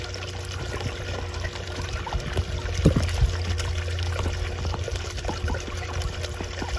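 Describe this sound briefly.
Small pond fountain pump splashing and trickling steadily, with domestic ducks quacking and dabbling in the water.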